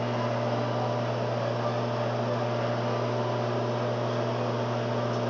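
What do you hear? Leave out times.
LG microwave oven running mid-cook: a steady electrical hum with fan noise that does not change.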